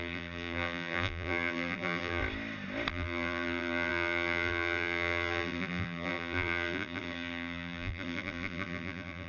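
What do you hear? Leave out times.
Polaris Outlaw 525 quad's single-cylinder four-stroke engine revving up and down repeatedly as the throttle is worked, with a few sharp knocks and clatter along the way.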